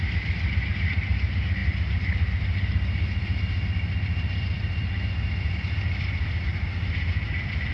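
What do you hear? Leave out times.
Two diesel locomotives of a departing Amtrak passenger train running, a steady low rumble with a steady high hiss over it.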